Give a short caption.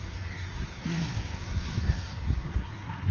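WLToys V977 electric RC helicopter whining overhead, the pitch of its motor and rotors sweeping down and back up several times as it manoeuvres.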